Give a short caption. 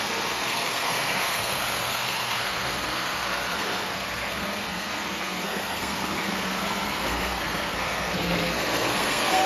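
Lionel O-scale model trains running on the layout's track.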